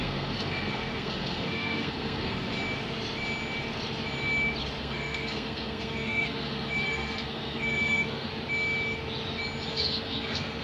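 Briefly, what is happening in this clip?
A vehicle's reversing alarm beeping steadily in a regular series of short high beeps, over a steady engine hum.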